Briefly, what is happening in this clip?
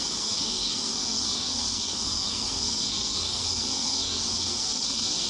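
Steady chorus of insects shrilling, with a faint low rumble underneath.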